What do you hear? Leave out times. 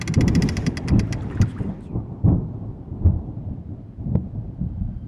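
Thunder rumbling in a storm, with rain.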